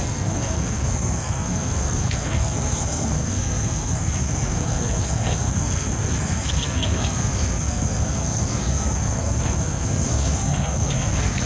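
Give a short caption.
Steady high-pitched insect drone.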